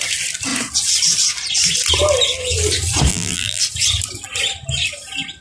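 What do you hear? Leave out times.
Leaves and stems rustling and crackling as a cat pushes through a leafy garden bed, with faint chirps.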